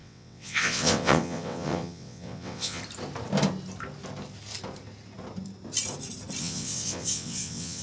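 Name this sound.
whetstone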